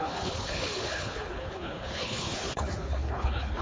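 Crowd babble: many people talking at once. A brief stretch of hiss rises about two seconds in.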